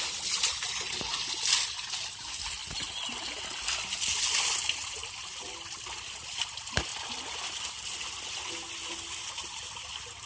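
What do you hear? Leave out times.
Pond water poured by hand from a mug and bucket over a tractor, trickling and splashing as it runs off into the pond.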